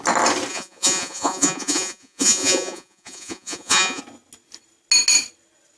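Metal spoon scraping and clinking against a pan while stirring fried chicken pieces into thick, wet masala. There are short uneven scrapes, then two sharp ringing clinks about five seconds in.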